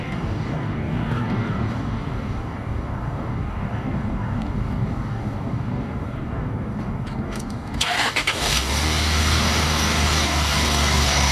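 Honda Pilot's V6 engine, heard under the open hood, cranked and starting about seven and a half seconds in with a short rough burst, then running with a steady even hum.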